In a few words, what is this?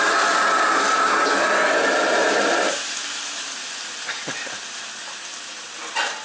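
wok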